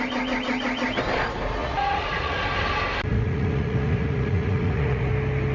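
Tractor engine under load driving a grain cart's unloading auger as soybeans pour into a semi trailer, heard inside the tractor cab. It starts suddenly and changes abruptly about halfway through to a steady drone with a constant hum.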